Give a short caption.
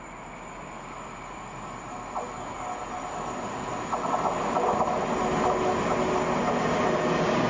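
Freight train approaching and passing.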